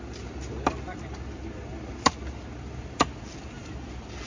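Large curved knife chopping rohu fish into pieces on a wooden tree-stump block: three sharp chops at uneven intervals, with a few fainter taps between.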